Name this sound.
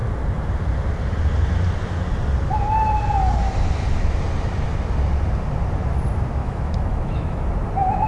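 owl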